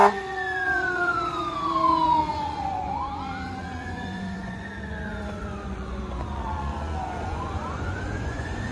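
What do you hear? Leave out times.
Fire engine siren wailing, each cycle rising quickly and falling more slowly.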